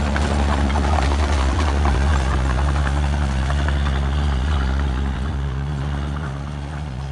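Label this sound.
bulldozer engine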